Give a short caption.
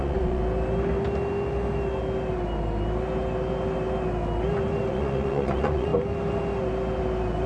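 Bobcat 435 mini excavator's diesel engine running steadily while the arm and boom are worked, its pitch dipping briefly now and then as the machine moves. The hydraulics are working again after a new drive coupler for the main hydraulic pump.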